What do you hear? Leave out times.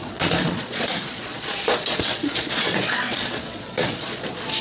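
Dishes and utensils clattering: irregular knocks and clinks, about nine of them.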